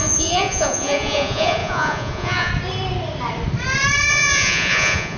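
Young children's high-pitched voices, calling out and shouting without clear words, with one long, loud call about three and a half seconds in.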